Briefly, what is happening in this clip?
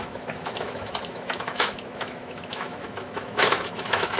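Clear plastic packaging insert crinkling and clicking irregularly as a figure is worked loose from it and its twist ties by hand, with a faint steady hum underneath.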